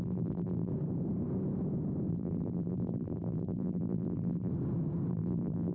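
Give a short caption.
Suzuki GSX-R1000R inline-four with a Yoshimura exhaust running at a steady cruise.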